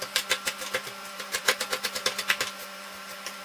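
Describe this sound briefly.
Kitchen knife chopping fresh parsley on a cutting board.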